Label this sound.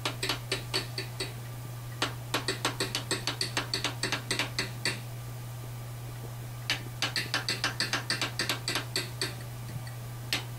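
hammer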